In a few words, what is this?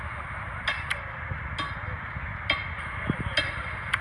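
manhole cover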